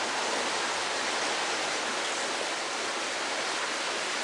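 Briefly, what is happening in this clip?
Steady rush of flowing canal water.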